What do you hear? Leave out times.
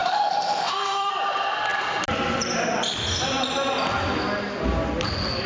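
A basketball being dribbled on a gym's wooden floor.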